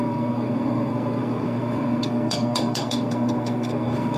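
Steady hum of kitchen ventilation fans. About halfway through comes a quick run of five or so light clicks and taps.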